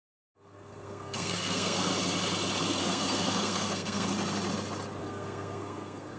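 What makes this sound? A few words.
spindle sander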